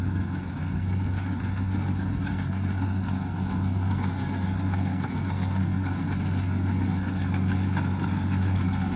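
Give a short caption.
Kubota rice combine harvester running steadily under load as it cuts the crop, a constant low diesel engine drone with the machine's threshing clatter, growing a little louder as it comes closer.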